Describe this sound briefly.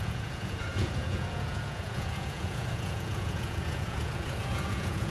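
Vintage tractor's engine running at low speed as the tractor pulls a loaded trailer past, a steady low rumble.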